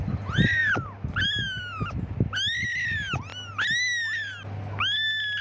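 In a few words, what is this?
kitten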